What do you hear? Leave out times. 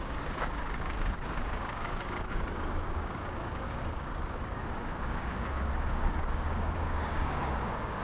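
Street traffic.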